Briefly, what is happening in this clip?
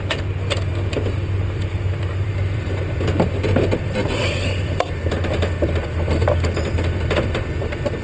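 Hand tools and intake parts being handled as bolts and clamps are fitted: scattered sharp metal clicks and knocks with short rustles, over a low steady hum.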